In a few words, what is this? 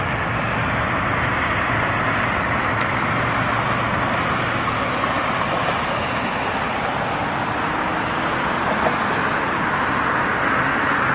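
jet engine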